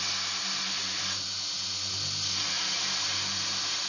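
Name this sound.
grinder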